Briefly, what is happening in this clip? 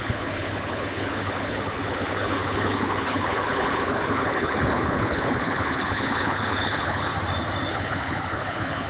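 Passenger train coaches rolling past, a steady rumble of wheels on rails.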